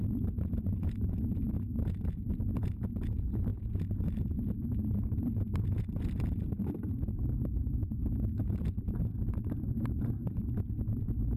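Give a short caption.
Mountain bike riding fast over a dirt singletrack: a loud, steady low rumble of wind on the microphone and tyres on dirt, with frequent sharp clicks and rattles from the bike over the rough trail.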